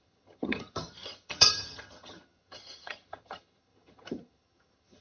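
The small metal accumulator spring of a VW 010 automatic transmission falling out and clattering against the metal case and parts. A series of clinks and knocks, the loudest about one and a half seconds in with a brief metallic ring, then a few lighter clicks.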